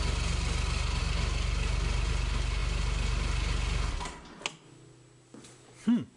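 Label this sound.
snowmobile starter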